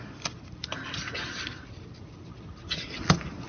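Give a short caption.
Adhesive tape being pulled off its roll and laid along the edges of cardstock, with faint intermittent rustling, peeling and small clicks as the card is handled and pressed down.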